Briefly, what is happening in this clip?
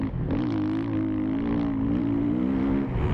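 Motocross bike engine racing, heard on board, its pitch climbing and dropping again and again as the throttle is opened and shut through corners and jumps, with rough rushing noise whenever it is off the throttle.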